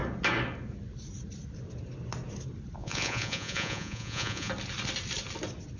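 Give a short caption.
Blocks of gym chalk crushed and crumbled by hand.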